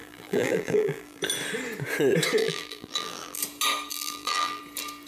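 Light metallic clinks and scrapes as the valve stem of an ATV inner tube and its nut are worked against a steel two-piece wheel rim, over a steady low hum.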